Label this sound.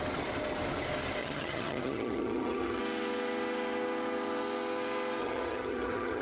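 steam whistle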